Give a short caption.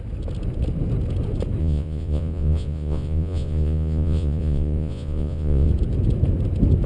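Footsteps jogging on a dirt and gravel track, short irregular crunches over a steady low rumble of wind and movement on the microphone.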